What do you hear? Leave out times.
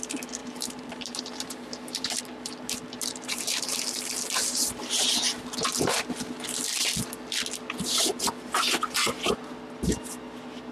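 Plastic packaging crinkling and a cardboard box being handled, in scattered short rustles and clicks over a faint steady low hum.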